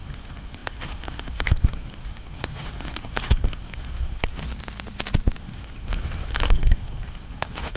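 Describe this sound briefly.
Scattered crackles and clicks over a steady low hum.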